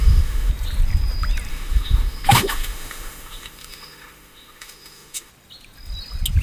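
Low, uneven rumbling outdoor noise around an open wooden fishing boat. It dies away to near silence in the middle and builds again near the end. A short, high bird call repeats about once a second, and there is one sharp knock about two seconds in.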